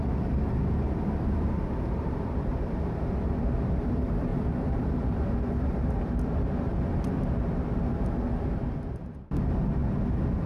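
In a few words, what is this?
car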